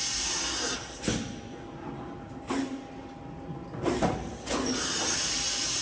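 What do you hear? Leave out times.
Fadal VMC-4020HT CNC vertical mill's axes traversing under power.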